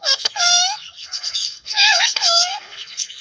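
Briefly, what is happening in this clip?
Rose-ringed parakeet (Indian ringneck) chattering with quick chirps throughout.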